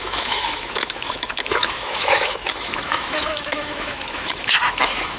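Crispy roasted chicken being torn and chewed: irregular sharp crackles and clicks.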